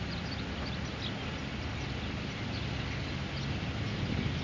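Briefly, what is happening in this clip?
Diesel locomotives of an approaching freight train heard from a distance.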